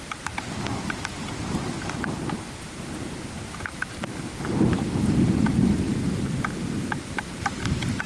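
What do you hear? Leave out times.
Steady rain falling.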